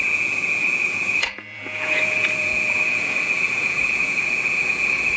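A single .177 air rifle shot firing a slug, one sharp crack about one and a half seconds in. Under it runs a steady high-pitched chirring of crickets, which drops out briefly right after the shot.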